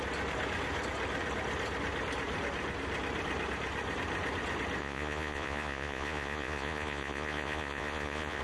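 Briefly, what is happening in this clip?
Vintage two-cylinder John Deere tractor engine running steadily under load as it drags a tractor-pull weight sled.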